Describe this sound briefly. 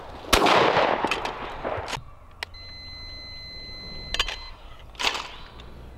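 Four shotgun shots in two pairs.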